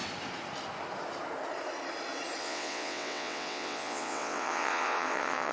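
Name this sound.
train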